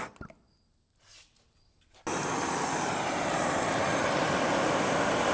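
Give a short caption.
Handheld gas torch flame hissing steadily while heating copper pipe joints for soldering.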